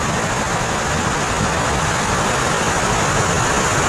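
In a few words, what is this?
lahar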